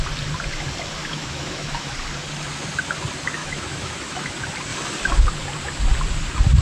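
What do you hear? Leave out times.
Shallow creek trickling over rocks: a steady rush of water flecked with many small, bright plinks.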